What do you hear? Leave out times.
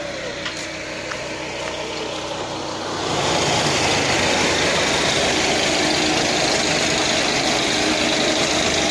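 Outdoor street noise with a vehicle engine running.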